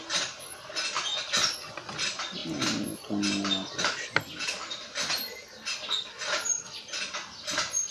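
Irregular light clicks and rustles of hands handling a mini amplifier's circuit board and wires, with a brief low pitched buzz about three seconds in.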